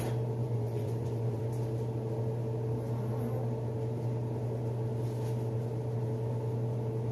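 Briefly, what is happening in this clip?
Steady low electrical hum of a kitchen appliance running.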